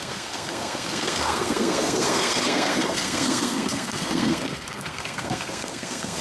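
Snowboard edge scraping across snow as the rider skids to a stop, a noisy scrape that builds and is loudest between about two and three and a half seconds in, with smaller scrapes after.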